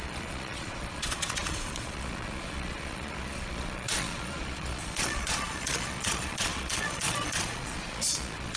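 Sharp clicks from a Merkur slot machine being played: a few quick clicks early, a single louder one about four seconds in, then a fast run of about eight clicks and one more near the end, over a steady low hum.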